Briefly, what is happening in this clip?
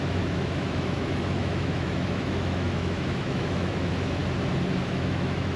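A harbour ferry's engines running steadily underway, with the rush of its churning wake and wind.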